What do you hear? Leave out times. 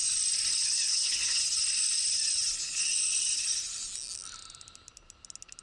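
Spinning reel's drag paying out line to a big carp on the run.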